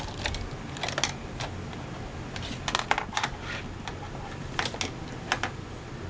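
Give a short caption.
Irregular light clicks and taps in scattered clusters as a kitten bats a pen around on a desk, the pen knocking against the desktop and the computer keyboard.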